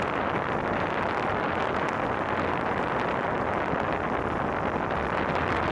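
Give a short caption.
Wind rushing over the microphone while it moves at riding speed.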